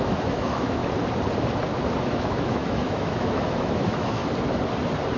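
Steady rushing of hot spring water, an even noise that holds level throughout.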